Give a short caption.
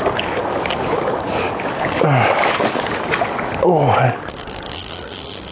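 Fly reel's click-and-pawl drag buzzing in spells as a hooked trout pulls line, over the steady rush of river water. Three short falling-pitched voice-like sounds come in between.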